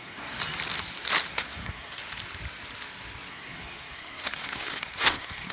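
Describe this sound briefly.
Clear plastic flow-wrap film on packed bags of leafy vegetables crinkling as the bags are handled, in three crackly bursts.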